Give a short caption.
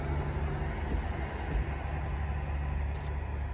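KiHa 48 diesel railcar train pulling away with its diesel engines running as a steady low drone, which slowly fades as it recedes.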